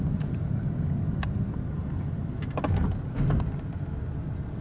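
Inside a slowly moving car: steady low rumble of the engine and tyres, with a few light clicks and knocks about three seconds in.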